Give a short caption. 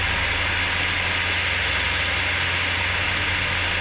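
Forestry forwarder carrying a mobile baling press, its diesel engine running steadily.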